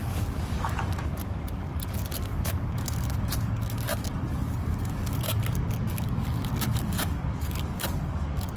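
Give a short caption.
Hand trowel scraping and clicking through crushed lava rock and soil while Bermuda grass is dug out by the roots, with sharp clicks most frequent in the first part.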